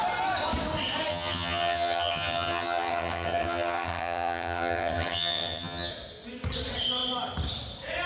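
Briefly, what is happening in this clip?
A basketball game in a gym: the ball bouncing on the court amid many short knocks, with players and spectators shouting and talking throughout, echoing in a large hall.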